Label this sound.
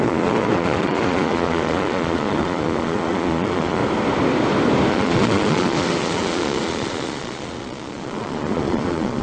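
waves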